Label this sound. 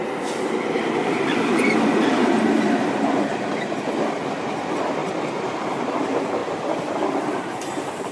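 passing train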